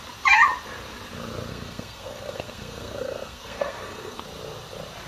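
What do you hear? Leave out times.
Domestic cat giving short trilling calls that fall in pitch, three of them.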